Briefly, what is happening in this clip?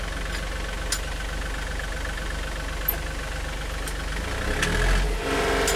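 Compact tractor engine running as the front loader hauls and spreads soil, its speed rising and falling, with occasional knocks.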